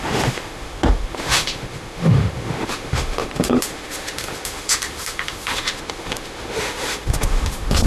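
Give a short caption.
Plastic packaging crinkling and rustling as small items are picked up by hand from a table.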